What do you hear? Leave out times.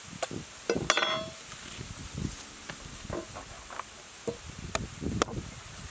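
A large knife chopping and shaving the husk of a green young coconut: repeated sharp knocks of the blade biting into the husk.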